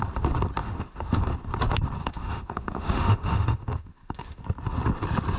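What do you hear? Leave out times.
Claw hammer scraping and tapping on wooden deck boards.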